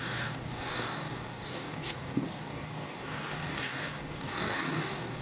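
2010 Topps baseball cards slid off one another by hand as a pack is thumbed through: soft papery swishes that come and go every second or so.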